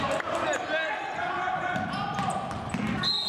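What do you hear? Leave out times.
Basketball bouncing on a hardwood gym floor amid indistinct shouts and chatter from players and spectators, echoing in the large hall.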